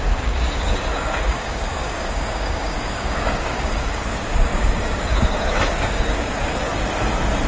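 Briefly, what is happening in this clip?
Insects, crickets among them, chirping steadily in a quiet outdoor setting.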